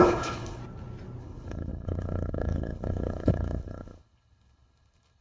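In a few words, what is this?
cat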